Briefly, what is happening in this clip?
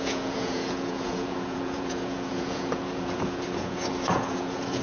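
Glue-coated wooden end-grain blocks handled and rubbed together.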